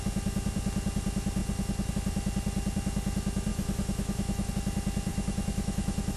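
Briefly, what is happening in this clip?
Film projector running, a rapid, even mechanical clatter with a low hum, from old silent home-movie film played back for transfer.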